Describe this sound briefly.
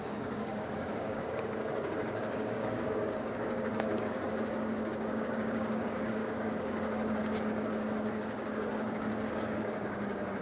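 A vehicle engine idling with a steady droning hum that wavers slightly in pitch, over street noise and a few faint ticks.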